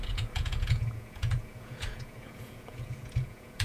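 Light typing on a computer keyboard: a few separate, irregular keystrokes as a search word is typed, with a pair of key clicks near the end as Enter is pressed.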